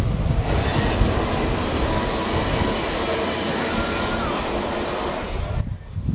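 Passenger train running through a tunnel: an even roar of wheels on rail, echoing off the tunnel walls, starts suddenly just after the start and cuts off about five and a half seconds in. Wind buffets the microphone before and after.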